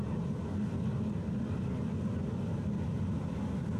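Steady, loud low rumble of a running machine, unchanging throughout.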